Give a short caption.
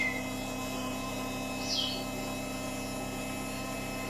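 Automatic bean-to-cup coffee machine running steadily while it dispenses coffee from its two spouts into a mug: a steady pump hum. Three short chirps sound over it, one of them falling in pitch.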